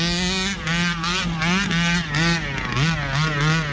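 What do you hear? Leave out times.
Two-stroke gasoline engine of a 1/5 scale Rovan RC car being driven hard, its buzzing pitch rising and falling with each burst of throttle.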